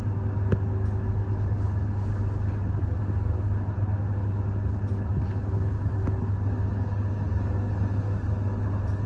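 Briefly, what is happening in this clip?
Fujitec ZEXIA traction lift car travelling in its shaft at 60 m/min, heard from inside the car: a steady low hum and rumble with faint steady tones, and a couple of small clicks.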